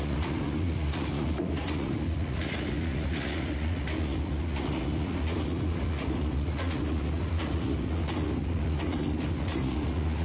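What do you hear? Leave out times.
Heavy diesel engine running steadily at close range, with scattered light clicks and knocks over it.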